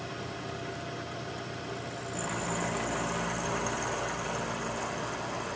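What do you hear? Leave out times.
Vertical milling machine running.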